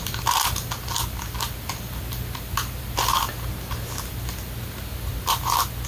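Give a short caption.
Plastic layers of a gigaminx, a 5x5 dodecahedron twisty puzzle, clicking as they are turned by hand: faint, irregular clicks and snaps, a dozen or so spread through.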